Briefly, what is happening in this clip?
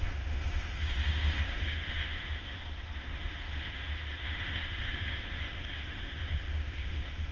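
Wind buffeting the camera microphone as a low rumble.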